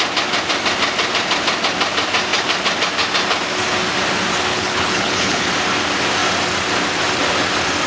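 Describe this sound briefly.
Heavy diesel engine of a Cat 330D L hydraulic excavator running under load while its arm and bucket work.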